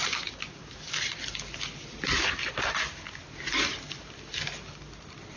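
Paper strips from dictionary pages rustling and crinkling as they are handled and shuffled on a tabletop, in several short bursts, the loudest a little under two and a half seconds in.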